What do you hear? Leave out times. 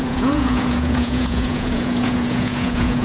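Pork sisig sizzling on a hot cast-iron sizzling platter: a steady hiss, with a steady low hum underneath.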